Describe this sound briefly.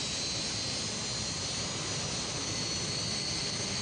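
Jet aircraft engine noise: a loud, steady roar with a high whine that rises slowly in pitch.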